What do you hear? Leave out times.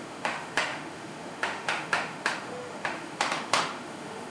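Chalk writing on a chalkboard: a string of short, irregular taps and brief scrapes as letters are formed.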